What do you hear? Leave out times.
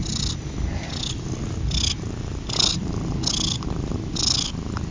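Siamese cat purring steadily close up while being scratched under the chin, with many short rustling ticks from fingers moving through its fur.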